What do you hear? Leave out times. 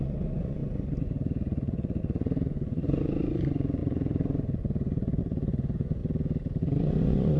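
Off-road motorcycle engine running and revving, its pitch repeatedly rising and falling.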